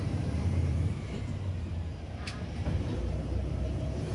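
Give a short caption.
Cabin sound of a city bus on the move: a steady low engine drone and road rumble throughout.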